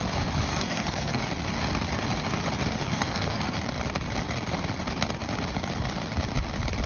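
Freedom Fireworks 'Live Wire' ground fountain burning, a steady hiss of spraying sparks with a few faint crackles.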